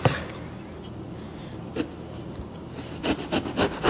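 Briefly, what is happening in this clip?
Kitchen knife slicing through an eggplant on a plastic cutting board.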